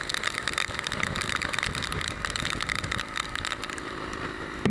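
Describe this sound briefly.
Wind buffeting a motorcycle-mounted camera's microphone at road speed in the rain, a steady fluttering rush with wet road spray, and the motorcycle's engine humming faintly underneath.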